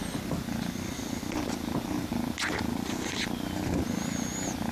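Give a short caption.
A kitten purring steadily and faintly while it play-fights a hand, with a few sharp clicks and scuffs.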